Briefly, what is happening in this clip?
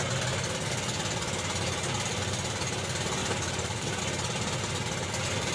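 A small fishing boat's engine running steadily at a constant speed, with a dense, even drone.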